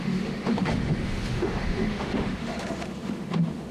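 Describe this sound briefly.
A fishing boat's engine hums steadily, with several sharp clicks and knocks from fishing tackle being handled while a baitcasting reel is wound in.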